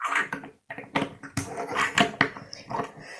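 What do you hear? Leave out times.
Plastic Lego bricks being handled and pressed together: a run of clicks, knocks and rubbing as the parts are fitted.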